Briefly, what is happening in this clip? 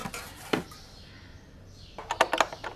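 Scattered light clicks and knocks.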